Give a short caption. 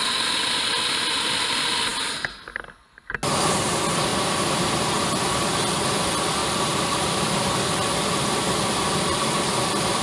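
Harbor Freight propane flame-thrower torch blasting with its turbo trigger held: a loud rushing hiss of burning propane, which sounds like a jet engine afterburner. It comes in four blasts with short breaks between.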